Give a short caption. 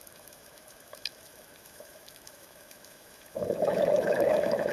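A scuba diver's breathing through a regulator underwater.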